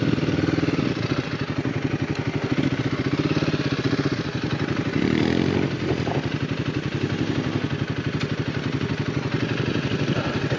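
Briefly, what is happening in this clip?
Royal Enfield Himalayan 450's 452 cc single-cylinder engine running steadily at low revs, with a couple of brief changes in engine speed.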